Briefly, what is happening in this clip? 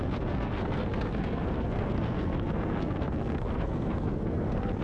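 Loud, steady wind noise buffeting the microphone, with water rushing past the hull of a power catamaran running fast.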